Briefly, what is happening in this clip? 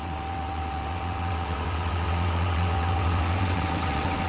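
John Deere 55-series tractors' six-cylinder diesel engines running steadily under load while pulling ploughs.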